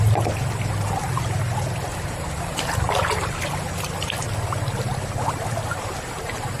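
Stream water running steadily, with a sharp click about half a second in and a few faint scratches and taps in the middle.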